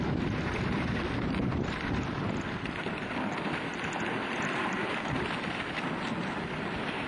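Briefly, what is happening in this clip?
Dog sled gliding over packed snow: the runners hiss and scrape steadily on the trail, mixed with wind rumbling on the microphone.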